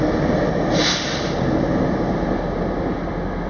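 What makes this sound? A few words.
machinery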